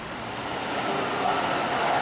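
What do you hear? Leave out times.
Street traffic noise.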